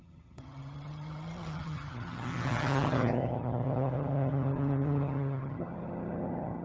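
For about a second, a 1991 Volvo 940's redblock four-cylinder engine idling, heard inside the cabin, cutting off suddenly. Then a car engine accelerates past, its pitch stepping down twice with a swell of noise about three seconds in, and it fades out at the end.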